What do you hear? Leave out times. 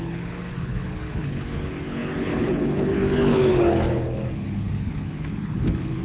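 Cars on a race circuit running at speed.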